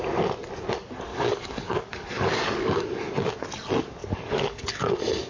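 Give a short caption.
Frozen ice being bitten and crunched in the mouth: a fast, uneven run of sharp cracks and crunches.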